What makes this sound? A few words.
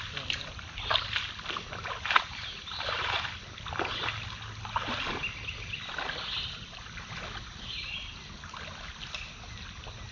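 river water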